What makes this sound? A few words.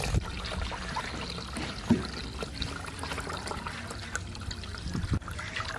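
water tap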